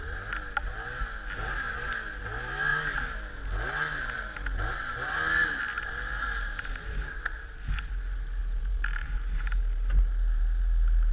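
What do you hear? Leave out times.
Snowmobile engine running while the sled is ridden through deep snow, its pitch rising and falling as the throttle is worked.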